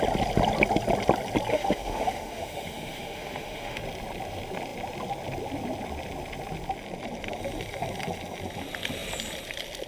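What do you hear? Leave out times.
Underwater sound heard through a camera housing on a night scuba dive: a muffled, steady rush of water.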